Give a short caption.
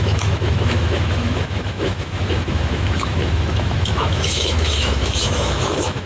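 A person chewing and biting a vegetable meal close to the microphone, with wet, crunchy mouth sounds coming in irregular bursts.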